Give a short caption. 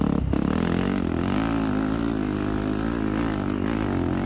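Dirt bike engine revving up and dropping back as it is ridden hard through the gears, with scattered clatter and knocks from the bike over rough ground.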